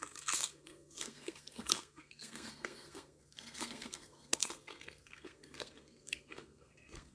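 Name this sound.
chewing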